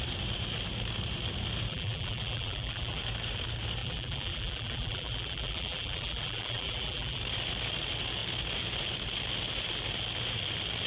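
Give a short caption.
Heavy rain drumming on a car's roof and windscreen, heard from inside the cabin as a loud, steady, dense hiss. A steady low hum from the moving car runs beneath it.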